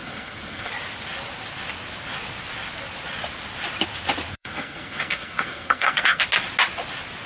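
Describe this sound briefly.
Scattered crinkles and clicks of plastic being handled while tomato seedlings are planted.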